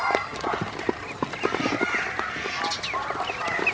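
A group of ducklings peeping in short, high chirps while they peck feed from a plastic basin, their bills tapping quickly and irregularly on the plastic.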